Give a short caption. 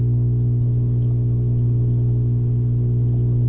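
Steady low electrical hum, a strong deep tone with a stack of evenly spaced higher tones, not changing at all.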